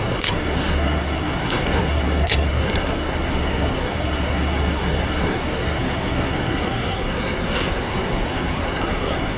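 Spinning rod and reel being handled over a steady outdoor hiss: two sharp clicks about a half and two and a half seconds in, and a few brief rustles later. A low rumble sits under the first half.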